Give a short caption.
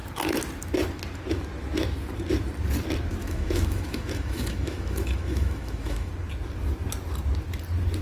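A person chewing a chunk of edible clay close to the microphone, with irregular sharp crunches and softer chewing in between.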